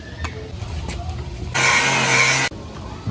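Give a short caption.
Light clicks and taps as a cutting disc is fitted onto an angle grinder.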